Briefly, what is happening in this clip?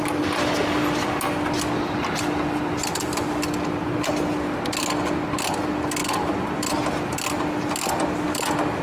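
Pipe-handling machinery in a pipelay vessel's firing line: a steady machine hum.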